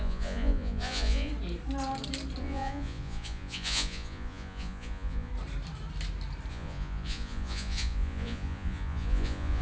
Adama Mickiewicza 1 street, Srem - secondhand shop
(binaural, please use headphones) recorded in a small shop with secondhand clothes. customers sliding plastic hangers with clothes, looking for a piece of clothing they like. small radio playing by the entrance, traffic noise from the street. (Roland r-07 + Luhd PM-01)